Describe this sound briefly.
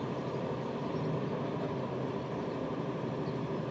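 A steady, unchanging mechanical drone, with a few faint ticks scattered through it.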